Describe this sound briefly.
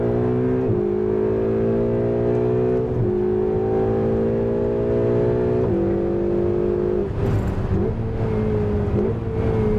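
Ferrari 488 GTB's twin-turbo V8 driven hard on a track, its pitch climbing through long pulls with upshifts.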